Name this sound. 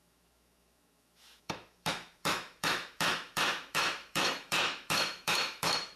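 hammer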